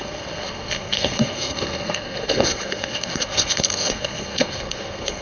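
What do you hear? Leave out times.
Paper and card being handled: a card moved in and against a small paper envelope.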